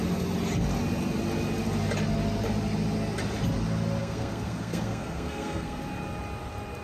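A vehicle running with a steady low hum, sharp knocks about every second and a half, and faint steady whines in the second half.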